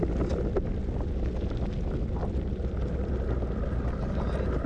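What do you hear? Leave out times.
Wind buffeting the microphone: a steady low rumbling rush.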